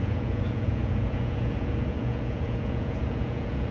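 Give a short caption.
Steady low rumble of outdoor background noise, with no speech.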